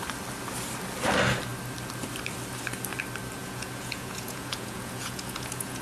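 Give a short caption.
Raccoon dog crunching dry kibble from a stainless steel bowl: a steady run of small crunches and clicks.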